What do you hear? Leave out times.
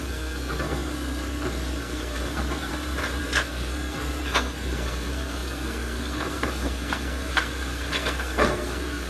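Hydraulic excavators at work, led by a Komatsu PC130 swinging and digging: a steady diesel engine drone with frequent sharp knocks and clanks from bucket and boom linkage.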